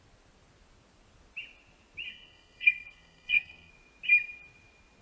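Lesser spotted eagle calling: five high, short calls about two-thirds of a second apart, beginning about one and a half seconds in, the last three loudest.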